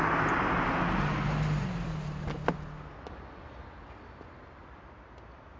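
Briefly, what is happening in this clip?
BMW Z4 roadster driving up and stopping.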